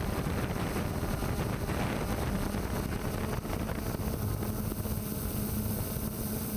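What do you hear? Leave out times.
3DR Solo quadcopter's electric motors and propellers humming steadily, picked up by the GoPro on the drone, over a constant rush of wind noise on the microphone.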